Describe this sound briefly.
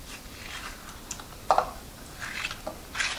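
Spoon and knife scraping through soft avocado flesh in the skin, with chunks dropping into a bowl: a few short scrapes and clicks.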